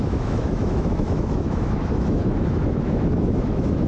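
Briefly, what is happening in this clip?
Steady road and wind noise of a car travelling at freeway speed, a dense low rumble with no let-up.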